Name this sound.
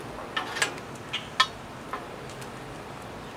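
spatula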